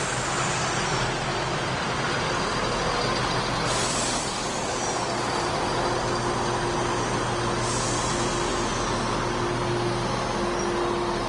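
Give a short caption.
Class 37 diesel locomotive, with its English Electric V12 engine, powering a test train away from the platform.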